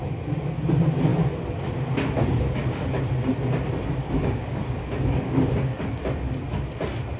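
Interior running noise of a Seibu 30000 series electric train: a steady low rumble of wheels on rail with a few sharp clicks from rail joints.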